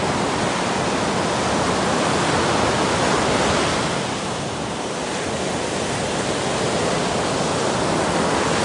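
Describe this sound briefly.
Ocean surf breaking and washing up a sandy beach.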